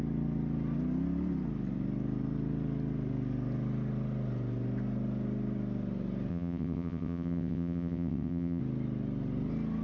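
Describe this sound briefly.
Side-by-side UTV engine working under load as it climbs over rocks.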